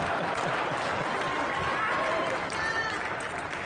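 A live audience applauding and laughing in reaction to a joke; the clapping slowly dies away over the few seconds.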